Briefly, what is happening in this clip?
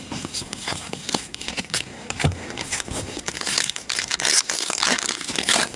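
Foil wrapper of a 2010 Panini Gridiron Gear trading-card pack crinkling and tearing as it is opened.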